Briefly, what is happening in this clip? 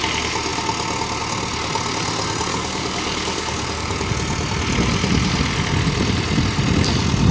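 JCB 3DX backhoe loader's diesel engine running as the backhoe arm digs soil and swings it over to a tractor trolley.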